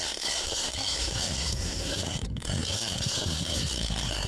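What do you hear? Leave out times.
Big conventional fishing reel's drag clicker ratcheting as a hooked blue shark pulls line off against the drag.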